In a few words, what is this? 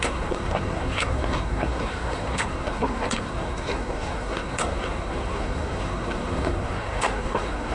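thunder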